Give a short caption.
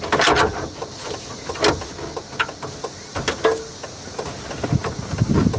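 Hands working at a pickup's plastic dashboard: irregular clicks, knocks and rattles as the dash trim bezel is fitted around a newly installed aftermarket stereo and pressed into its clips.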